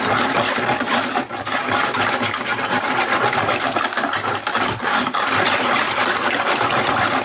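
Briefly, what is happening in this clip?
Handheld stick blender running on low in a bucket of soap batter, with small irregular clicks as it is worked through the mix. It is emulsifying the cooking oil and lye solution, which are turning milky on the way to trace.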